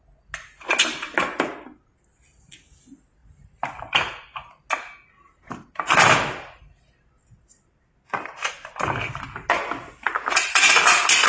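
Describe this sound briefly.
Small metal parts handled during assembly: hex screws, washers and tools clinking, rattling and scraping in irregular bursts.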